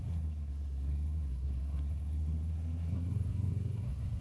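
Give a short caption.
Subaru Impreza STI's turbocharged flat-four engine running steadily at low revs while cruising in gear, with road noise, heard from inside the cabin as a low rumble.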